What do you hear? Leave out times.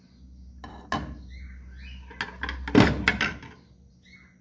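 Kitchen clatter of dishes and utensils being handled.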